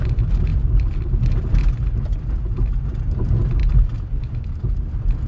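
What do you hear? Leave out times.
Steady low road and engine rumble heard from inside a vehicle's cabin while driving.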